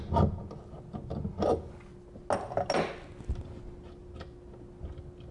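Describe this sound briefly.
Light metallic clicks and clinks of a braided stainless steel water line's nut being worked loose and pulled off the brass fitting on a shutoff valve.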